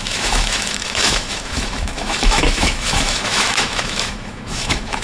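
Clear plastic bag and packaging crinkling and rustling as they are handled, with irregular sharp crackles.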